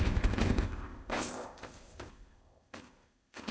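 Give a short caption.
Battle soundtrack of gunfire.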